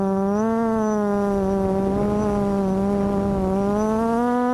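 QAV400 FPV quadcopter's electric motors and propellers whining, heard through the onboard camera. The pitch sags and rises gently as the throttle changes, with a noisy rush of air around the middle.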